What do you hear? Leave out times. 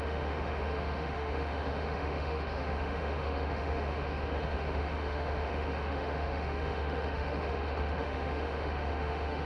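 A few light clicks of the dashboard climate dials being turned.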